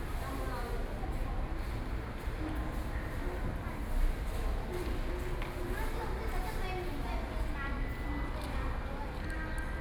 ChiayiStation, THSR - Station hall
in the Station hall, Sony PCM D50 + Soundman OKM II